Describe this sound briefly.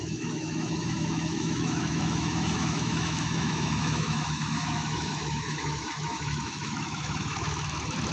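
Compact tractor diesel engines running at a steady pitch.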